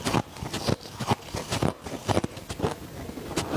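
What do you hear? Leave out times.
Close-up chewing of crunchy white freezer-frost ice.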